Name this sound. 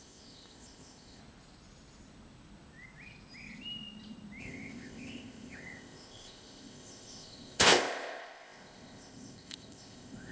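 revolver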